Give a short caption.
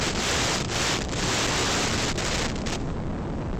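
Steady rushing noise on the analog FPV video link's audio while the Carbon Cub S2 RC plane is in flight.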